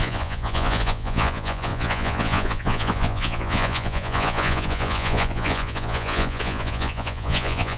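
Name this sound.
paper bag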